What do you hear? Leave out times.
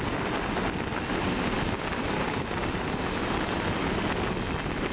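Motorcycle being ridden at speed, wind buffeting the microphone over the engine.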